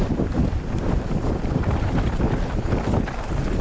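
Strong crosswind buffeting the microphone on an exposed ridge: a loud, steady, rumbling wind roar with no let-up.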